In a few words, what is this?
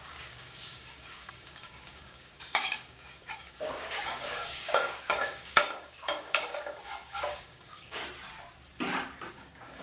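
frying pan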